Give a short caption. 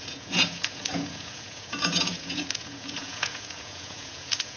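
Battered banana and potato pieces deep-frying in sesame oil in a clay pot, a steady sizzle full of small pops, while a perforated metal spoon stirs them, with several louder scrapes and knocks against the pot.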